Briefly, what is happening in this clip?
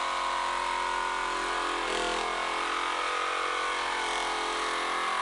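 Flex 24V cordless jigsaw cutting a curve through a hardwood board. The motor's pitch wavers as the blade is steered round the circle.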